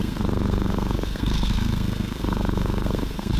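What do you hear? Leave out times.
Tabby kitten purring close to the microphone while being stroked on the head.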